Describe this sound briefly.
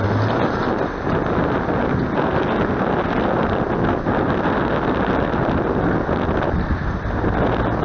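Wind noise buffeting the microphone of a cyclist's camera while riding, with road traffic underneath.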